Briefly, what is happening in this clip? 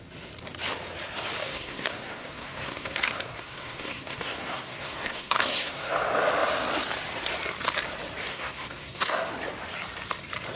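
Hands crumbling gritty red dirt into water in a plastic tub, making crisp crunching and crackling with many sharp ticks.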